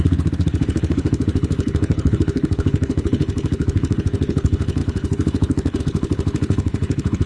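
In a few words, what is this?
motorcycle engine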